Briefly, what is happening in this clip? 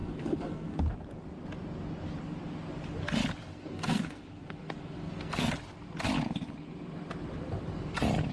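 A chainsaw being pull-started.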